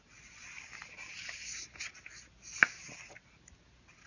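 Felt-tip marker scratching across paper in two stretches, with a sharp tick about two and a half seconds in; faint.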